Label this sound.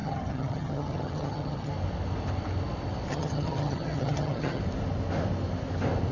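engine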